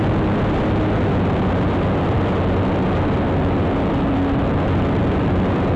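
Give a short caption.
Motor and propeller of a radio-controlled float Cessna 182 model in flight, heard loud and close from the onboard camera, a steady drone over a rush of noise.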